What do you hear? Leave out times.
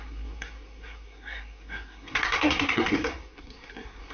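Pitbull puppy shaking herself off after a bath, wet from her towel-drying.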